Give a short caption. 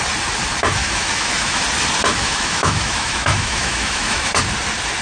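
Steady hiss of rain falling on a roof.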